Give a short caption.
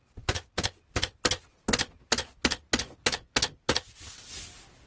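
Pneumatic 23-gauge pin nailer driving tiny headless stainless-steel pins into wooden planking.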